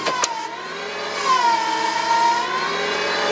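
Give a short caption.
Engine-driven firewood processing machinery running. The engine's pitch sags under load and recovers several times.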